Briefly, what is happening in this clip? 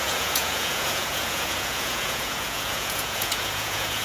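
Stick electrode arc welding with an inverter welder.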